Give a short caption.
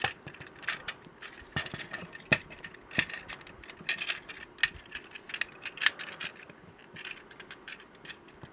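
Plastic Robots in Disguise (2015) Optimus Prime action figure being transformed by hand from robot to truck mode: irregular clicks, snaps and light rattles as its plastic limbs and panels are folded and pushed into place.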